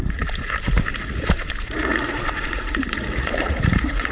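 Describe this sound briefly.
Underwater sound picked up by a camera while snorkeling over a reef: muffled, uneven water movement.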